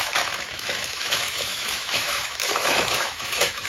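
Plastic bag around a Funko Soda figure crinkling and rustling irregularly as it is handled and unwrapped by hand.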